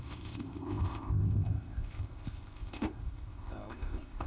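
Handling noise from a paracord bracelet and a plastic-wrapped item being unpacked, with a sharp click about three seconds in, over a steady low rumble.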